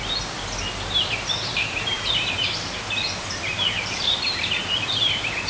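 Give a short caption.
Birds chirping and twittering.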